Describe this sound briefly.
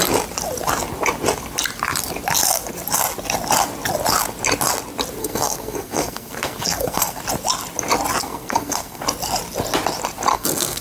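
Crispy fried crab being bitten and chewed.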